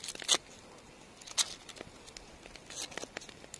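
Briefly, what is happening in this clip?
Knife slicing a small raw onion held in the hand.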